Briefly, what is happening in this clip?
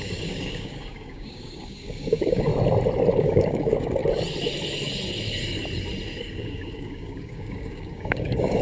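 Scuba diver breathing through a regulator underwater.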